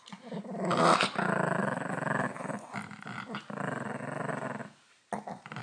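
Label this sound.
dog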